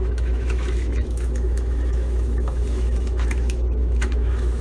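Clear plastic crinkling with scattered small clicks and crackles as hands press and smooth an adhesive pocket onto a clear plastic planner page. A steady low hum runs underneath.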